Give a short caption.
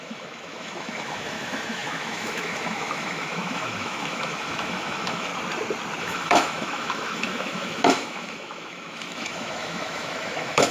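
A steady rushing like a nearby stream.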